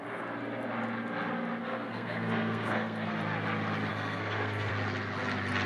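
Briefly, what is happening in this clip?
Avro Lancaster bomber's four Rolls-Royce Merlin piston engines droning as it flies over.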